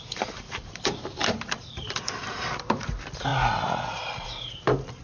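Wooden chicken coop door and nest box being handled: a few sharp wooden knocks and clicks, the loudest about a second in and again near the end, with faint short high chirps between them.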